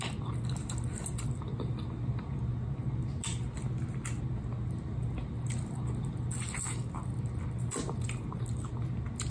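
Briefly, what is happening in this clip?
Close-up chewing and lip smacking on hot-sauced chicken wings, with scattered wet clicks and smacks.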